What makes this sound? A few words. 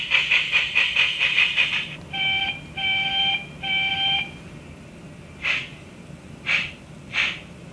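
model locomotive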